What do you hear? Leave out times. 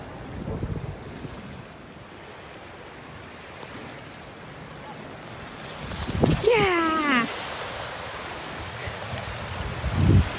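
Outdoor beach ambience at the water's edge: wind on the microphone and faint lapping water.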